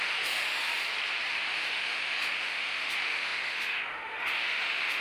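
Large crowd applauding, a dense, steady clatter that dips briefly about four seconds in.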